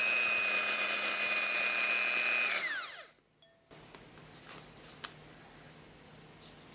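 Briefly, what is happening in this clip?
Electric hand mixer beating egg whites in a glass bowl, in the first stage of a meringue: the motor runs with a steady whine.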